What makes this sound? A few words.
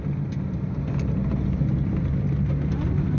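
car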